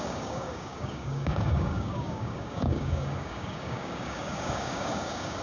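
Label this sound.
fireworks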